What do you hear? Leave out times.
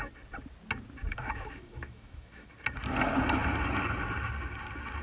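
Outdoor camera sound: a low, uneven rumble of wind on the microphone.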